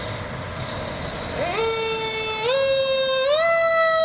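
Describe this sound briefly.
Siren on a 2018 Pierce Arrow XT fire engine, heard over the truck's engine.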